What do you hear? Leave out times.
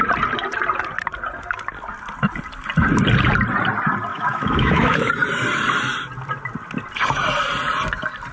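Scuba regulator breathing underwater.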